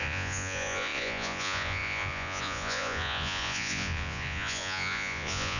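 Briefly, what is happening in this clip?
Sharp clicks of badminton racket strings hitting a shuttlecock, scattered through a sports hall, over a steady background of people talking.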